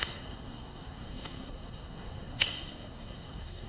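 Wooden bars of a Kongming burr-lock puzzle clicking against each other as they are pressed into place: three short clicks, the one near the end the loudest.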